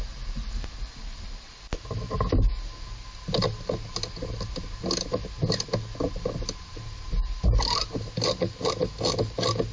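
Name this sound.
ratchet wrench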